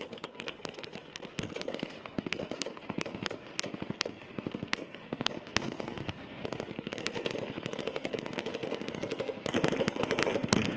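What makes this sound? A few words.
gunfire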